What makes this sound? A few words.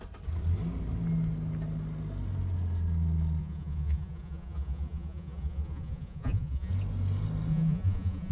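truck engine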